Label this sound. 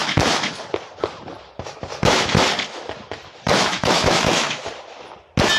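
pistol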